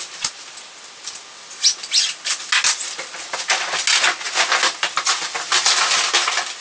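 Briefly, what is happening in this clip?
Thin plastic of a garden kiddie pool rustling and crinkling in irregular bursts as it is pulled and folded by hand.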